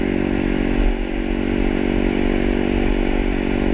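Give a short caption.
Pitster Pro 160cc pit bike's single-cylinder four-stroke engine under way.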